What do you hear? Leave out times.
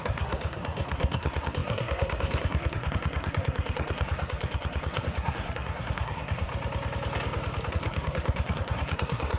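Kubota walk-behind tractor's single-cylinder diesel engine chugging at a steady speed under load while it pulls a plough through dry soil.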